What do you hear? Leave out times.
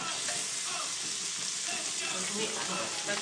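Food sizzling on an electric tabletop grill plate: a steady frying hiss.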